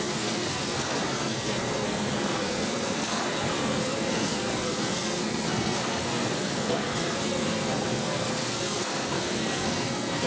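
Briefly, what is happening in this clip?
Spring-winding lathe running as heavy round steel wire is cold wound into a large torsion spring.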